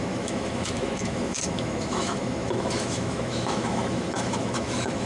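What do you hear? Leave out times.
Scattered light clicks and small scrapes of tools and tiny parts being handled at a workbench, over a steady low hum.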